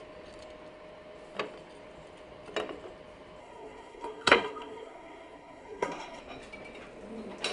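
A knife and china plates clinking as slices of cake are served: about six short separate clinks, the loudest a little past halfway.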